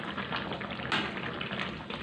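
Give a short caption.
Coconut-milk curry of banana blossom and chicken feet bubbling in a metal wok while a metal spatula stirs it, scraping and knocking against the pan.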